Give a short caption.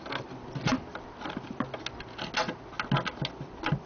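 Irregular small metal clicks and clinks, with light wooden knocks, as fingers work a small metal hook latch on a wooden case.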